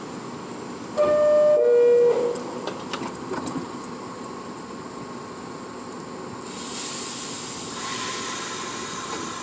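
New York City subway train at a station: a loud two-note door chime, the second note lower, a few clicks as the doors close, then a long hiss of air from the train's pneumatic system and a single knock near the end.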